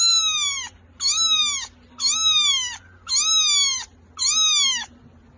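A very young ginger kitten mewing: five high-pitched mews, about one a second, each rising slightly then falling in pitch.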